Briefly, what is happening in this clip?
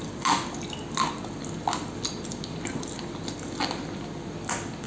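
Edible pressed clay coated in cream being bitten and chewed: sharp, crisp crunches at irregular intervals, some much louder than others, with quieter chewing between them.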